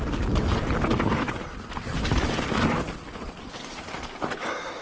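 Mountain bike riding fast down a wet dirt trail: tyres rolling over mud and stones, the bike rattling and clattering over bumps, with wind rumbling on the microphone. Loudest for the first few seconds, then easing off toward the end.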